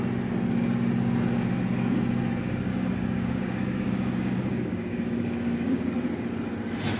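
A steady low mechanical hum, like a small motor running, is the loudest sound, over a pan of milk-based egg korma gravy simmering down. Near the end there is a brief clatter.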